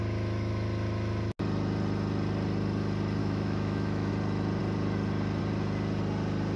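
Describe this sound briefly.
6.5 kW backup diesel generator set running steadily under the inverter's generator signal: a constant low engine hum.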